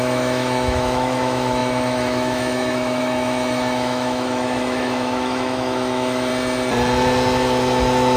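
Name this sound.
leaf blower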